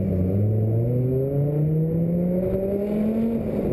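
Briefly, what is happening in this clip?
Turbocharged Audi S4 engine, heard from on board, accelerating.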